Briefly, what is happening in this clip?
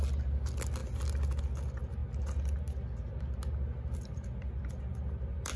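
Thin clear plastic accessory bag crinkling and rustling as fingers work it open, with small plastic probe parts clicking against each other inside.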